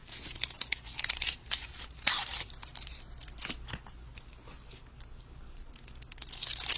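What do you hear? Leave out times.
Plastic wrapping on a box and pack of Panini Absolute baseball cards crinkling and tearing in the hands as it is pulled open. Scattered rustles and crackles.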